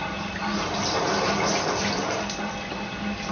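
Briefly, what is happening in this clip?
Handheld shower sprayer running, its spray splashing onto a small dog's wet fur and the plastic bathtub: a steady hiss of water, with a steady low hum underneath.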